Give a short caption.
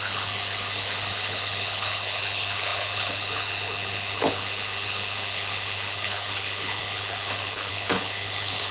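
Small electric motor of a home-built punched card reader running with a steady low buzz, with a scattering of sharp mechanical clicks at uneven intervals from its gear train.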